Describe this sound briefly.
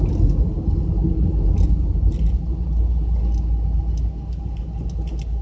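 A car driving, heard from inside the cabin: a steady low rumble of engine and road noise.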